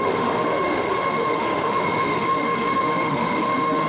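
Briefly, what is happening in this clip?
MBTA Red Line subway train pulling into an underground station: a steady rumble of wheels on rail with a steady whine.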